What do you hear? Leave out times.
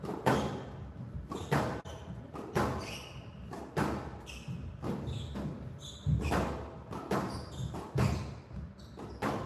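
A squash rally in a large hall.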